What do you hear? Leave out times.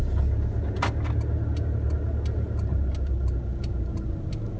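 Car driving slowly, heard from inside the cabin: a steady low engine and road rumble.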